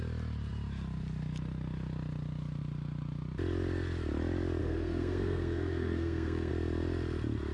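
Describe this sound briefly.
Dirt bike engine running close to the microphone.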